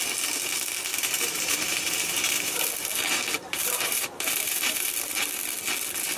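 Stick-welding arc from a thin 2 mm Paton electrode, crackling and sizzling steadily as a bead is laid; the arc breaks off twice for a moment about halfway through.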